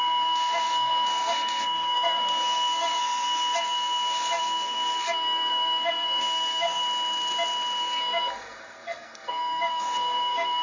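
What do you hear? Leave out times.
Electrosurgical (diathermy) unit's steady activation tone as the cautery pencil cuts tissue.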